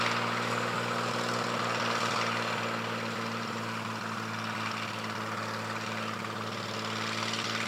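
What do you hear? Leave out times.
1959 John Deere 95 combine running as it harvests wheat: a steady engine note with the hum of its threshing and straw-spreading machinery.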